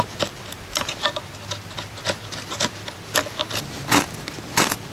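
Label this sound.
twigs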